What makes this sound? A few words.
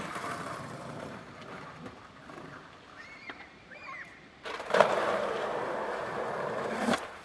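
skateboard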